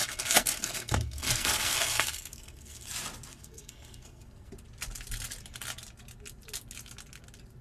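Foil trading-card pack wrappers crinkling and tearing as hockey card packs are opened by hand. The loudest stretch of crinkling comes about one to two and a half seconds in; after that it is quieter handling, with a few sharp crackles near the end.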